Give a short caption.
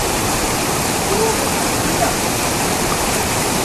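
Steady rushing of flowing river water, an even noise with no distinct events.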